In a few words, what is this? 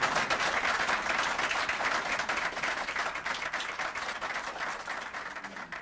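applause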